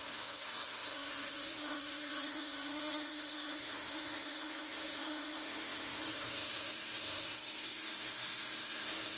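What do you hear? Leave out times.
Welling washing-machine universal motor running on the bench, turning anticlockwise: a steady whine over the hiss of its carbon brushes on the commutator.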